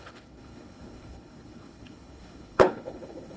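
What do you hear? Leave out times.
A few sharp clicks and knocks of hard objects being handled on a workbench.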